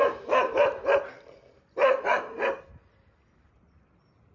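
A dog barking in two quick runs of short, high barks, four and then three, ending about three seconds in.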